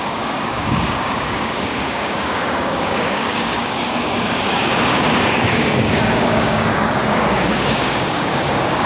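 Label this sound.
wind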